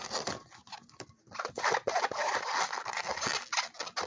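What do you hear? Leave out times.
Latex twisting balloon rubbing and stretching under the fingers as a finger is pushed into a bubble: a run of short scratchy rubs.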